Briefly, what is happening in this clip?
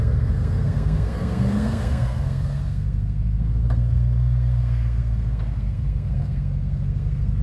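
Land Rover Discovery 2 engine running under load as it ploughs through a deep mud hole, its tyres churning and throwing muddy water.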